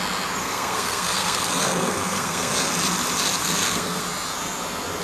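Electric hair clippers buzzing steadily while cutting hair.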